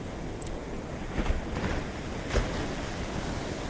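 Ocean surf washing and breaking, with wind noise on the microphone; a couple of short knocks in the middle.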